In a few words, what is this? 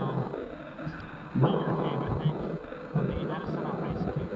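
voice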